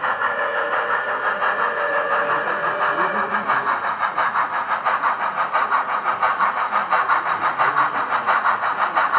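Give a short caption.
Sound-equipped H0n3 model steam locomotive playing rapid, steady exhaust chuffs through its small onboard speaker as it pulls a freight train.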